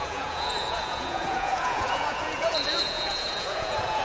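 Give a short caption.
Busy wrestling-hall ambience: a steady murmur of crowd voices in a large echoing room, cut by several short referee whistle blasts from the mats.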